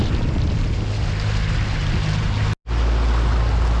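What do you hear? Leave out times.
Outboard motor running steadily at trolling speed, with wind and water rushing past the small boat.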